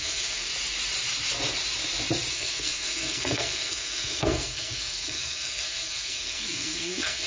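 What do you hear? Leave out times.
A plastic push-down vegetable chopper being worked: a few sharp plastic clicks and knocks as its lid is shut and pressed down through the dicing grid.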